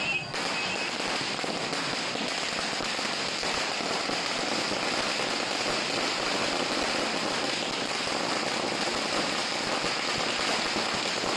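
Firecrackers going off on the road in rapid succession: a loud, dense, unbroken crackle of bangs that starts about half a second in and runs on for about twelve seconds.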